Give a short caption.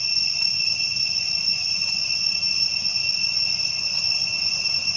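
A steady, unbroken insect chorus of crickets or cicadas, with several high ringing tones at an even level.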